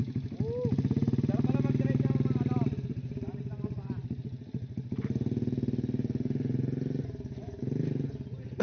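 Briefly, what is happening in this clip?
Small single-cylinder underbone motorcycle engine running under way, opened up and eased off in three uneven surges as the throttle is worked by the rider's feet instead of his hands.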